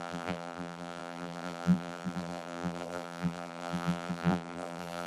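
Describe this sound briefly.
High-powered blender running on a thick, chunky red pepper dip with no added water, while a tamper pushes the mix down into the blades. Steady motor noise with frequent irregular low knocks.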